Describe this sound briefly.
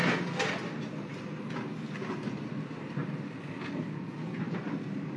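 A JCB backhoe loader's diesel engine runs under load while its bucket breaks into a brick house wall.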